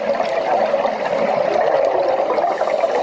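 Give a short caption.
Underwater sound picked up by a diver's camera: steady rushing and bubbling water.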